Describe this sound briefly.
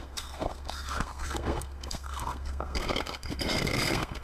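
A person biting and chewing a large chunk of soft white ice close to the microphone: dense crunching and crackling.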